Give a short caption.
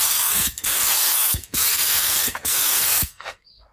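Compressed-air paint spray gun hissing as paint is sprayed.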